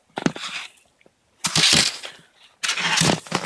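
Handling noise from a Fischer S-Bound 112 touring ski being turned over on crusty snow: a few sharp clicks and knocks, with scraping and rustling between them.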